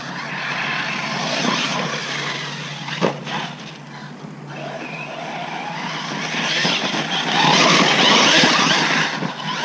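Arrma Talion 6S RC car driving over rough dirt: its brushless motor and tyres rise to two loud passes, the second longer and louder, with a sharp knock about three seconds in.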